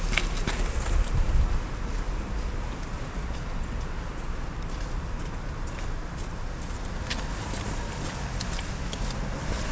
Montreal: Duluth and St. Urbain - Duluth and St. Urbain
Standing on the corner